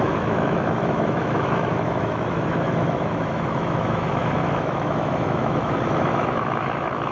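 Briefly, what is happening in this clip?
Helicopter hovering overhead.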